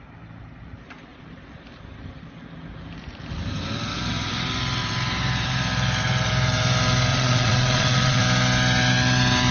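Truck-mounted mosquito fogger running as its pickup passes: a loud, steady machine hum with a clear pitch and a hiss of spray, growing louder from about three and a half seconds in as the truck comes close.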